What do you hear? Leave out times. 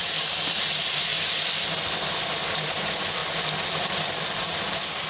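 Gnocchi, chicken and vegetables frying in a pan, a steady sizzling hiss with a low steady hum underneath.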